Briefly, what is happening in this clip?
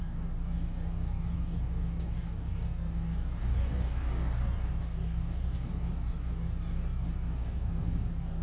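Lorry's diesel engine running at low revs, heard from inside the cab as the truck is manoeuvred, its level swelling a little a few times.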